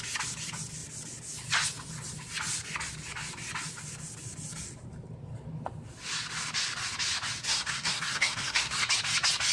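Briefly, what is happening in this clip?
Magic Eraser melamine foam sponge rubbed back and forth on a wood-grain desktop, a dry scrubbing sound as it wipes off oily grime.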